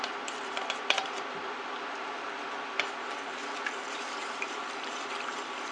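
Plastic spatula stirring borax powder into hot water in a stainless steel pot, with scattered light ticks and scrapes against the pot, over the steady hum of an induction cooker.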